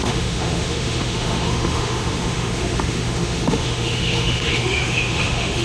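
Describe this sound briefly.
Tennis ball struck by rackets during a rally.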